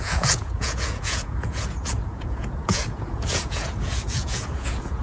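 Irregular rubbing and scraping noises close to the microphone, over a faint low rumble.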